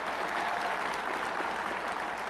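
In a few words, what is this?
applause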